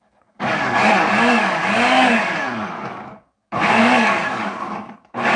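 Britânia BLQ1300 Fortis Turbo 1200 W blender pulsed three times: a long burst of nearly three seconds, then two shorter ones, the motor's pitch rising and falling as the load changes. The jar's shape has a hard time pulling the kale and pineapple down into the blades.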